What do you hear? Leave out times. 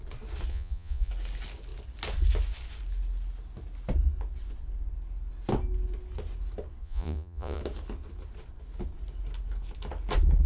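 Hands handling and opening a shrink-wrapped cardboard trading-card hobby box on a table: plastic wrap crinkling and tearing, with several thuds and knocks as the box is set down and slid.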